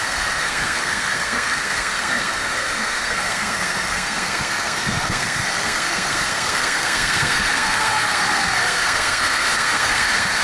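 Steady rush of flowing water, a hiss that grows slightly louder toward the end. A faint falling whistle sounds about seven and a half seconds in.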